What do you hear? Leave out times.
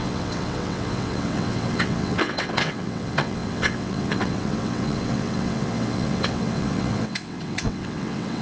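Kitchen work: dishes and utensils clattering and knocking over a steady machine hum.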